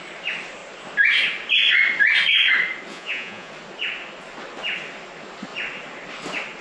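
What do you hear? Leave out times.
Wild birds calling in the forest.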